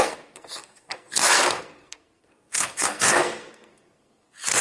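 Ratchet wrench clicking in about four short bursts, backing out the 13 mm bolts that hold the front skid shield.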